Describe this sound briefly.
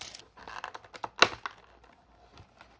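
Toy packaging being opened: a paper wrapping pulled off a figure and a molded tray and clear plastic blister handled. It comes as bursts of paper rustling and crinkling, with a few sharp plastic clicks.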